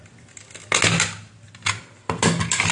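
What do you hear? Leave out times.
Irregular plastic clicks, snaps and scrapes as the snap-fit plastic case of a Tiger T1+ Lazer mini satellite receiver is pried open with a tool, its press-fit clips letting go one after another.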